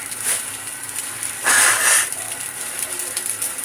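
Round scad (galunggong) reheating in oil in a nonstick frying pan: a steady crackling sizzle, with a short louder hiss about two seconds in.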